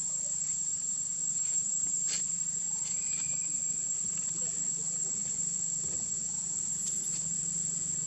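Insects chirring in a steady, unbroken high-pitched drone, over a faint low hum.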